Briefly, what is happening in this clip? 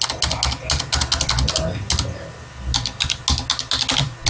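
Typing on a computer keyboard.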